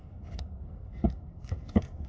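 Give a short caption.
Clicks, scrapes and knocks of plastic and metal parts as a Pontiac G5 / Chevy Cobalt blower motor is pushed out of its plastic mounting plate by hand.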